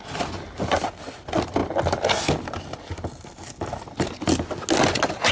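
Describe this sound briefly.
Cardboard packaging being torn open by hand along a perforated edge and handled: irregular scraping, tearing and tapping of card.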